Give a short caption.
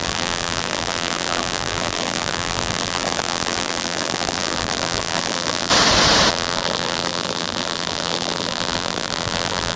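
Ocean waves breaking on the shore.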